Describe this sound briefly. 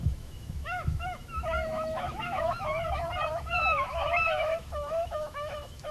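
A pack of beagles baying as they run a rabbit's track.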